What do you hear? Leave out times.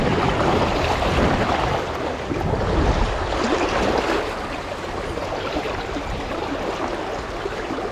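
Rushing creek current, swollen and choppy after rain, flowing close past the microphone.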